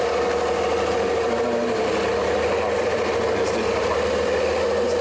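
Praga V3S 6x6 trial truck's diesel engine running steadily under load as the truck climbs a sandy slope, with no big revs up or down.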